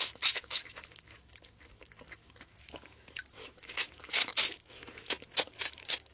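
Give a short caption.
Close-miked chewing and crunching of food eaten by hand.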